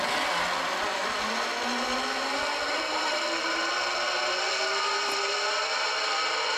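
Zip line trolley's pulley wheels running along the steel cable, a steady whir with several held pitches as the rider slides away.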